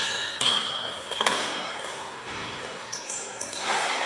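A basketball dribbled on a gym floor, with three sharp bounces in the first second and a half. Sneakers squeak on the court, and there is a short burst of noise near the end.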